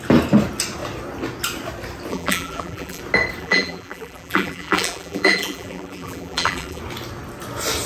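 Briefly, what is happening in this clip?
Spoons and chopsticks clinking and scraping against ceramic and stainless steel bowls while eating: irregular sharp clinks, a few ringing briefly.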